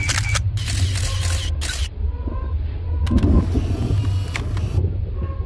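Analog FPV video-receiver static: bursts of loud hiss that switch on and off abruptly as the drone's radio signal breaks up, four bursts in all, the last and longest ending about a second before the end. A steady low hum runs underneath.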